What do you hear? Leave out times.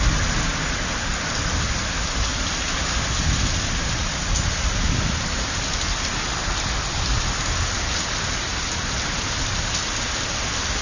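Heavy rain pouring down steadily.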